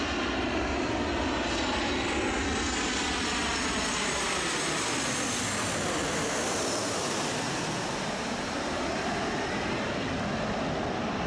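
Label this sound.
jet airliner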